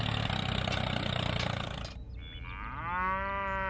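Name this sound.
tractor engine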